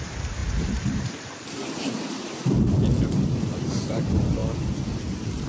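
Heavy rain pouring down with thunder rumbling. A louder rumble breaks in suddenly about two and a half seconds in, and the low rumbling cuts off abruptly just before the end, leaving the rain.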